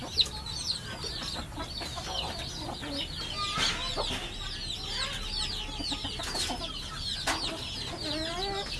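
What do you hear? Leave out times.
Chickens clucking in a yard, over a dense, quick high-pitched chirping that runs on throughout.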